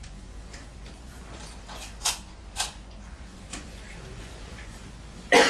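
Light switches clicking as the room lights are switched back on: a few sharp clicks, the two strongest about half a second apart near the middle. Near the end comes one short, loud burst of noise.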